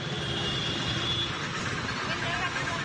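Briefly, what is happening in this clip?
Busy road traffic close by: cars, motorcycles and auto-rickshaw engines running and passing, heard as a loud steady rush.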